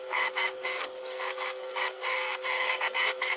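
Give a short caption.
Straight-stitch sewing machine stitching along a fabric edge: a steady motor whine with rapid, even needle clicking.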